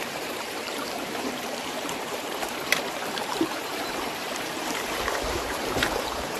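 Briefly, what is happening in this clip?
Shallow river water rushing over stones in a steady hiss, heard while wading across a ford. A few short sharp clicks break through it.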